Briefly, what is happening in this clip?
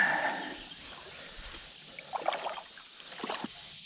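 A fishing reel is cranked in a steady retrieve, giving a fast run of fine ticks over a steady high hiss.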